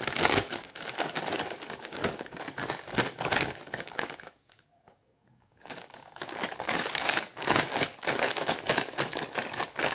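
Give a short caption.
Foil-lined plastic snack packet crinkling and rustling as hands handle it and tear it open.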